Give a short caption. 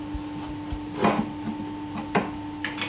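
A metal tin of yacht primer being levered open with an opener: a few sharp metallic clicks.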